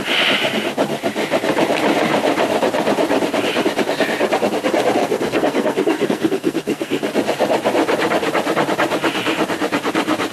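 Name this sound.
crayon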